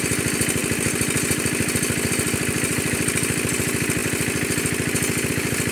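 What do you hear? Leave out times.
A motor engine running steadily, an even, unchanging drone with no revving.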